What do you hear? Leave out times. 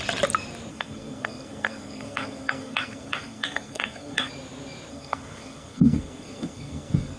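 A spoon scraping and mashing steamed pumpkin in a bowl, with three sharp knocks that are the loudest sounds. Behind it, birds chirp in quick runs of repeated high notes over a steady high whine.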